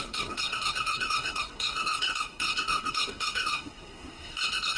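Squeaky dog toy squeaked over and over as a chihuahua puppy chews it: quick runs of identical high squeaks, about seven a second, with a short pause about four seconds in.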